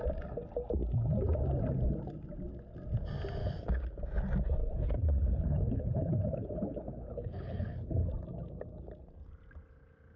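Scuba diver's regulator breathing underwater: two short hisses of inhaled air about four seconds apart, between long gurgling rumbles of exhaled bubbles. The sound grows quieter near the end.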